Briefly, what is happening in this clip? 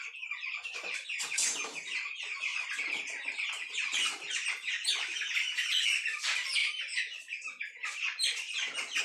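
A flock of broiler chickens cheeping continuously in many overlapping high-pitched calls.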